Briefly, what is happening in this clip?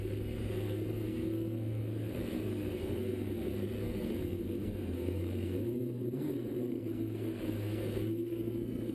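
Audi R8's engine through an aftermarket Kreissieg exhaust, running at low, steady revs as the car cruises slowly.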